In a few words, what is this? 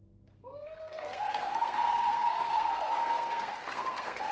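audience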